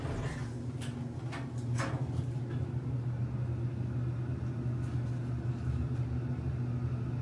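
Passenger elevator doors sliding shut, with a knock about one and a half seconds in, then a steady low hum as the car travels between floors.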